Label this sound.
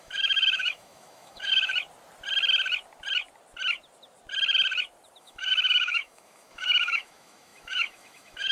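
raccoon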